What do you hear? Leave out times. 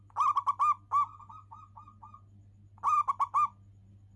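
Zebra dove (perkutut) cooing: a soft run of notes.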